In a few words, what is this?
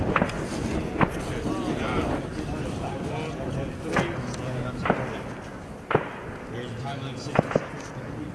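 gunshot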